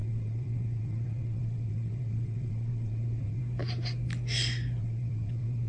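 A steady low hum runs throughout, with a few soft clicks and a brief rustle about four seconds in.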